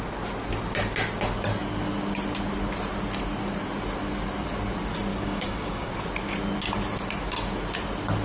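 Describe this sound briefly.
Steel spoon scraping and knocking inside a stainless steel mixer-grinder jar, clearing out ground spice powder: irregular light metal clinks and taps, in bunches.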